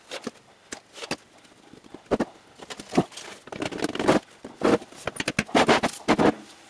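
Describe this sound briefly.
A steel ammo can being handled while it is lined with ceramic fibre wool: irregular knocks and clunks of the metal can and its lid against the workbench, in clusters with quieter gaps between.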